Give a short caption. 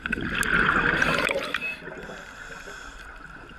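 Open-circuit scuba breathing heard underwater.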